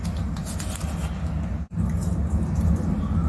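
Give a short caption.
A steady low rumble with scattered light clicks and rustles of washi tape and paper being cut and handled.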